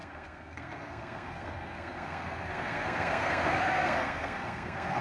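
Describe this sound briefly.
Lifted Ford Explorer Sport Trac climbing a steep rock ledge, its engine revving under load and its tyres scrabbling on rock.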